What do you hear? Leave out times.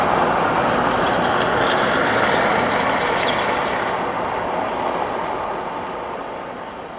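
A vehicle passing by.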